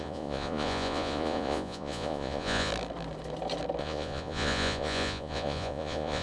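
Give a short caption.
Honda CRX rally car's engine heard from inside the cabin at stage pace, its pitch falling and rising with lifts and gear changes.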